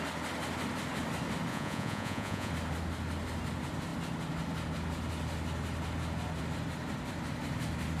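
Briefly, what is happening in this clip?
Kubota DC-70 combine harvester running as it cuts rice: a steady diesel engine note over the rushing of its machinery.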